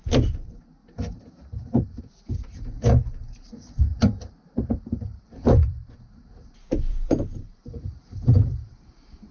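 Irregular metal clunks and knocks of hand tools against a boat's corroded fuel pickup fitting: a screwdriver prying the hardened fuel hose and wrenches being set on the fitting. There are about a dozen separate knocks, unevenly spaced, the loudest a little past the middle.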